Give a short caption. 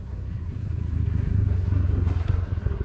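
A motor vehicle engine passing nearby.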